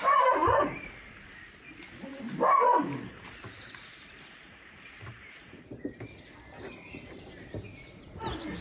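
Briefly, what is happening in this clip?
Small birds chirping in the background.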